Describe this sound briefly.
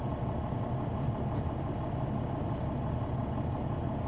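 Caterpillar C9 ACERT diesel engine of a 2004 Neoplan AN459 articulated transit bus running steadily, heard from inside the cabin, with no marked rise or fall in pitch.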